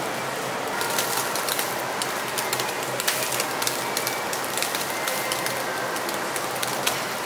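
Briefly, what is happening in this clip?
Hanwoo beef rib meat sizzling on a wire grill over charcoal: a steady hiss dotted with many sharp pops and crackles.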